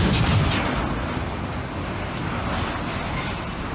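A sudden heavy crash as a ferry strikes a steel dockside container crane, dying away over about a second into a steady rushing noise.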